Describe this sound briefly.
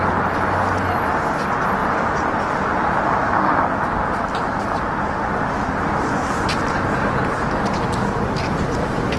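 City street traffic: a steady wash of passing vehicles.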